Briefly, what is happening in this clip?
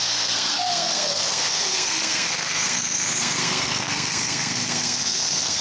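Steady hiss of rain and tyres on a wet road, with the low hum of small vehicle engines underneath.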